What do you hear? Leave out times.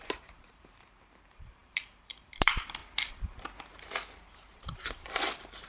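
A cardboard LEGO set box being opened: scattered clicks and scrapes as a knife cuts the tape seals.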